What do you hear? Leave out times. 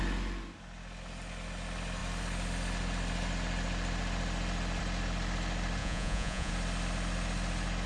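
Mahindra 1626 compact tractor's diesel engine running steadily under the backhoe work.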